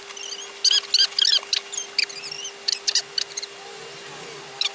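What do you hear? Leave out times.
Fast-forwarded sound: rapid runs of short high-pitched chirping squeaks with a few brief pauses, over a steady hum.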